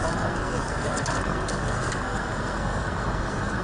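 Outdoor ambience: a steady background hiss with faint, indistinct voices of people around, and two brief clicks in the middle.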